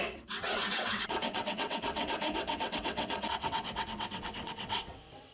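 Hand metal file rasping back and forth across the edge of a metal axe head clamped in a vise, sharpening the blade in quick, even strokes, about five a second. The strokes stop abruptly near the end.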